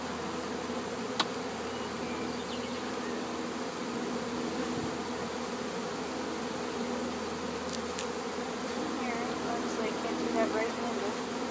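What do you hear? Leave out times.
Steady buzzing of a package of honey bees, a hum held on several low steady tones, with a few faint clicks.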